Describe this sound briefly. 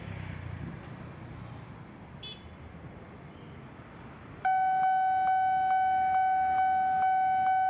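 Road traffic with vehicle engines.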